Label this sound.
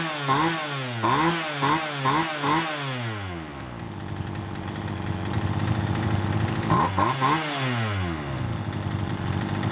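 chainsaw engine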